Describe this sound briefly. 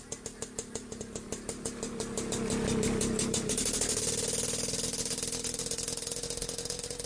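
A motorcycle passing close by on the road.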